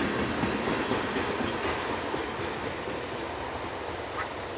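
Wheels of the last cars of a freight train, covered hoppers and tank cars, running over the rails. The sound fades steadily as the end of the train moves away.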